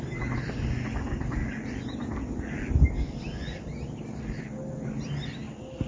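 Outdoor ambience: scattered faint bird chirps over a steady low rumble, with one brief dull thump about three seconds in.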